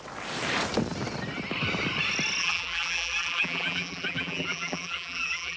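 A flock of birds calling and chattering, with a dense stream of overlapping calls and a high note repeated about every half second. The calls open with a rush of noise and fluttering, like wingbeats.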